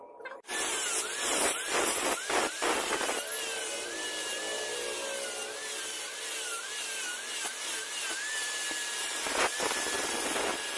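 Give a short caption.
Electric angle grinder grinding welded joints on stainless steel tube, running in two long spells with a high, wavering motor whine under the grinding noise. Each spell ends with the whine dropping away as the disc spins down.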